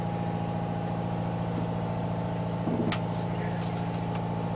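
Fishing boat's engine running with a steady low drone, with a brief click about three seconds in.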